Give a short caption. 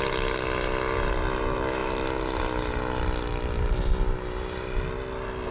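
OS 52 four-stroke glow engine running on a radio-controlled model airplane in flight, a steady engine drone whose pitch rises and falls as the plane passes.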